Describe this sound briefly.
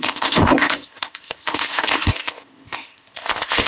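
Handling noise on the recording device's microphone: a few short bursts of rubbing and clicking as the phone or camera is touched and moved.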